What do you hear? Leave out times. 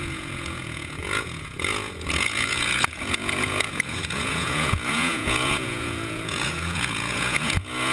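Racing quad's engine revving up and down with the throttle, heard close from a helmet camera. Knocks and clatter from the rough track run through it.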